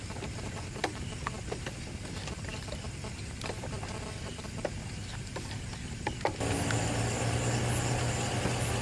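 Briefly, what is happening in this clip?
Portable gas stove burner running steadily under a pot, while a wooden spatula knocks and scrapes against the metal pot as it stirs.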